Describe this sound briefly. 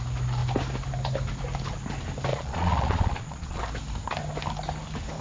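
Horse's hooves clip-clopping at a walk on a dirt and stone trail, in irregular steps.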